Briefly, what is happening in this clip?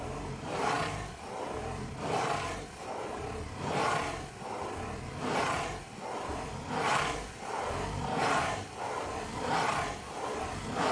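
Fingernails scratching in circles on the lid of a corrugated cardboard Pizza Hut pizza box, close to the microphone.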